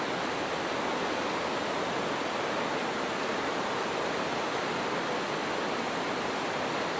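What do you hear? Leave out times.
Steady rush of river rapids in a gorge, an even, continuous roar of water.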